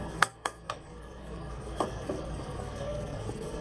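A metal spoon clinks sharply against the cooking pan three times in the first second and once more about two seconds in. A steady low hiss runs under the clinks while the kadhi cooks.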